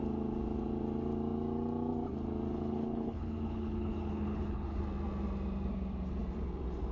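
Exhaust of a 2016 Yamaha R1's crossplane inline-four through a full Arrow exhaust, running at low revs while cruising slowly. The pitch steps down twice, a little past two and three seconds in, then drifts slowly lower as the bike rolls off.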